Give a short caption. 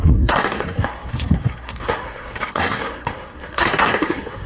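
Pistol shots fired on a practical-shooting stage, about a dozen in quick pairs and singles with short gaps between strings.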